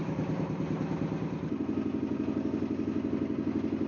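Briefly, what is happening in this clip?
Engine of a sawmill running steadily with a fast, even beat.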